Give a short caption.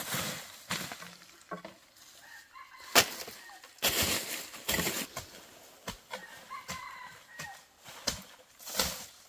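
Rustling and scuffing in dry bamboo leaves as bamboo shoots are dropped into a woven basket and someone steps about, in several short bursts. A few faint short clucking calls of a fowl come in now and then.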